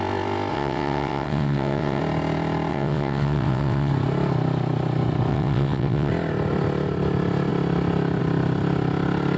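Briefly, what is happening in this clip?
Sport motorcycle's engine running under way.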